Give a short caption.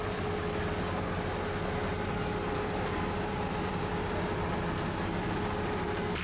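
4x4 engine running steadily at low revs while the vehicle crawls over rocks, a low, even rumble.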